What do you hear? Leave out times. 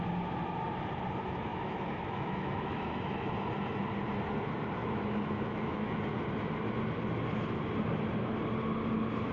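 Athens Metro train running at speed through a tunnel, heard from inside the car: a steady loud rumble and rail noise.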